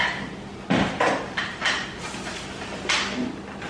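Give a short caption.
A series of knocks, bumps and short scrapes as a large box is lifted and pushed onto a high kitchen cabinet shelf.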